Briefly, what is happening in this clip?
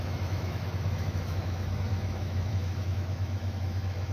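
Siemens Siwamat Plus 573 front-loading washing machine running its rinse-and-spin programme.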